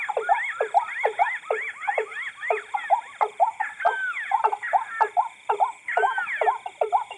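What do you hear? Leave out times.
Mixed bird-call recording of a watercock (ayaman), a white-breasted waterhen (wak wak) and a tikusan crake calling together.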